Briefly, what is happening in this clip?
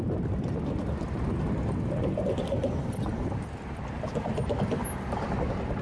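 Steady wind rumble and road noise picked up by a camera on a moving bike, with car traffic passing close by.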